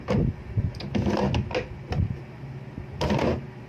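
Irregular clicks and light knocks from small objects being handled at close range, coming in a few separate clusters, with the loudest around the middle and near the end.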